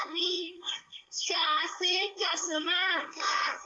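A child's voice singing a Hindi alphabet chant, letter followed by word, in short gliding sung phrases with a brief pause about a second in.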